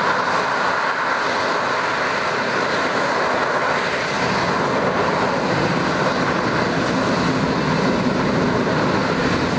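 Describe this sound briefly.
Sea Harrier's Rolls-Royce Pegasus vectored-thrust turbofan running at hover power.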